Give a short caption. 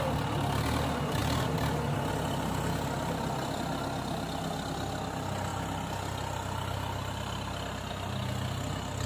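Kubota M9540 tractor's diesel engine working through mud with a rotary tiller attached, its low hum rising and falling in pitch in places.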